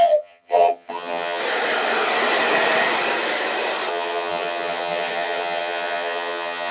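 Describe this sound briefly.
A few short laughing bursts.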